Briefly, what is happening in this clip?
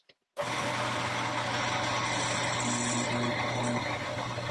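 Jet JMD-18 mill-drill spindle running at about 1600 RPM, a quarter-inch carbide end mill taking a light first flat cut on a 4140 steel shaft.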